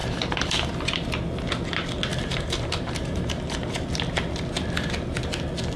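Foil-laminate ration pouch crinkling and crackling in the hands as it is squeezed and folded to get the last of the food out: a string of small irregular clicks, with a sharper crackle about half a second in.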